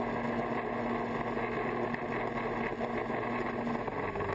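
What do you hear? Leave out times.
1979 Kawasaki Invader 440 snowmobile's two-stroke engine running under way. Its pitch shifts with the throttle.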